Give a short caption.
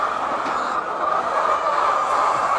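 Steady chorus of a flock of white layer hens clucking and murmuring together.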